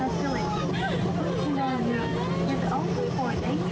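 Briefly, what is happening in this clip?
Several people talking at once inside a crowded ropeway gondola, with a recorded English guide announcement mixed in, over a steady low hum.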